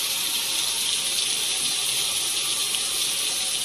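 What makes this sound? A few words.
ambient noise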